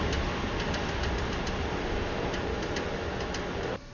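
Aerial tramway cable and machinery running as a tram car nears the station: a steady low rumble with irregular light clicks. It cuts off abruptly about four seconds in.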